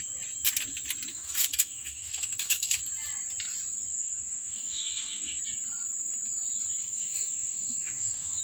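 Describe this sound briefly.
Steady high-pitched trilling like crickets.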